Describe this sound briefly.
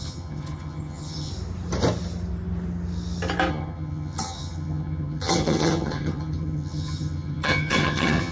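A bird feeder being taken down and emptied.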